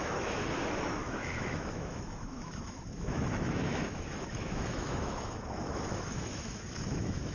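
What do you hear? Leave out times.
Rushing wind buffeting the camera microphone of a skier going fast downhill, mixed with skis scraping over hard, tracked snow.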